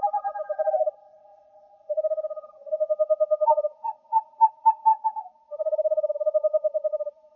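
Owl calls: a series of rapid, evenly pulsed trills at two close pitches, each about a second long, with a few separate notes between them around the middle.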